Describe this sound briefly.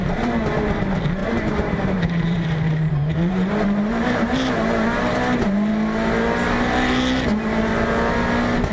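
Peugeot 206 Group A rally car engine at full attack, heard from inside the cabin: the revs climb hard and drop sharply at each gear change, dipping lower several times under braking for corners, over steady tyre and road noise.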